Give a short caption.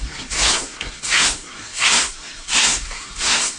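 Short straw hand broom sweeping a floor.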